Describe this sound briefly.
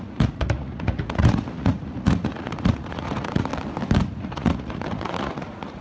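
Fireworks display: a rapid, near-continuous barrage of bangs and crackling bursts.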